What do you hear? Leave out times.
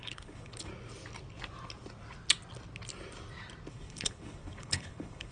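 A man chewing mouthfuls of raw Napa cabbage wrapped around spicy raw salmon salad, with irregular crisp crunches and wet mouth clicks.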